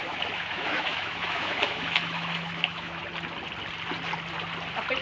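Water splashing and churning as a dense school of large fish thrashes at the surface to take food from a hand, with a sharp splash now and then. A faint steady low hum runs underneath.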